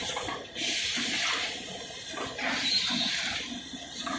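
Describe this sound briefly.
Automatic take-out food box forming machine running, with its iron-wire-handle unit working.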